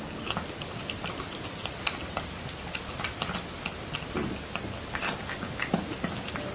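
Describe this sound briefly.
Tabby cat eating wet food chunks from a metal bowl: close, irregular chewing with a quick run of small clicks and smacks.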